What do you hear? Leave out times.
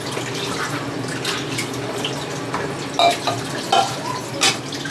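Kitchen clatter: dishes and cutlery clinking and knocking now and then.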